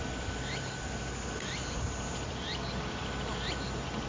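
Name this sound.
bird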